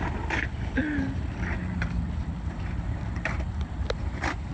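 A vehicle engine idling, a low steady rumble, with scattered short clicks and taps over it.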